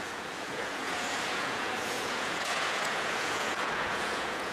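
Steady noise of an indoor ice hockey rink during play, with a few faint clicks about two and a half seconds in.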